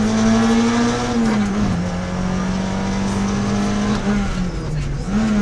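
Peugeot 106 XSi rally car's four-cylinder petrol engine heard from inside the cabin, running hard at high revs. Its pitch sags about one and a half seconds in, holds steady, then dips twice between about four and five seconds before climbing again.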